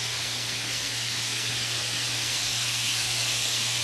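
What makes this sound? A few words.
waterfall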